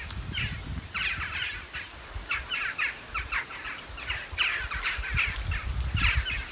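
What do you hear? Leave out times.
Many birds calling at once.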